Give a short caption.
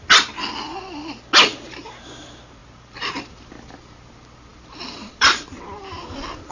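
Pug puppy barking at its own reflection in a mirror: four sharp yaps, the last after a longer pause, with softer growly sounds between them.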